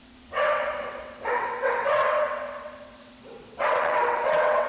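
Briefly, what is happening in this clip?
A dog barking over and over in a long run of similar-pitched barks, each trailing off in the echo of a hard-walled room.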